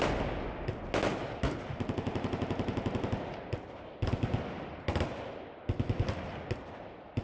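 Machine guns firing in bursts on an outdoor range: a dense burst at the start, single loud shots, then a steady run of about ten shots a second, and further short bursts near the end, each dying away in echo.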